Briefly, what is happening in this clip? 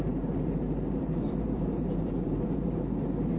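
Steady jet airliner cabin noise in flight: a constant low rumble and rush of the engines and airflow past the fuselage, heard from a window seat of an Airbus A320-family jet.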